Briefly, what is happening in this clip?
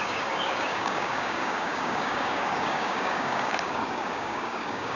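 Outdoor ambience: a steady hiss of background noise.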